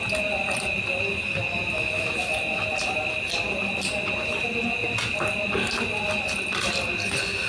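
Close-miked eating by hand: wet chewing and lip smacks as fried fish and rice are eaten, heard as scattered short clicks. A constant high-pitched whine runs underneath.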